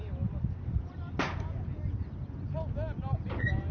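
A single sharp knock about one and a half seconds in, over a steady rumble of wind on the microphone, with faint distant voices calling later on.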